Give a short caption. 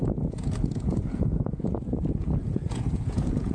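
Mountain bike descending a dirt and gravel trail at speed: tyres rolling and crunching over the surface with frequent rattles and knocks from the bike over bumps, under steady wind buffeting on the camera microphone.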